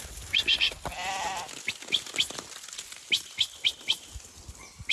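A sheep bleats once, a short wavering bleat about a second in, followed by a run of short sharp ticks.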